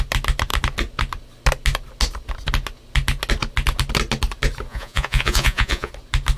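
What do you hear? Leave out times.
Typing on a Keychron V5 mechanical keyboard fitted with Akko Starfish switches, broken in with 240K actuations, and PBT Cherry-profile keycaps: a steady stream of keystrokes.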